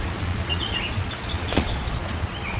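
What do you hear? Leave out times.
Metal kitchen tongs clicking a few times against the wok and strainer over a low rumble, with faint bird chirps.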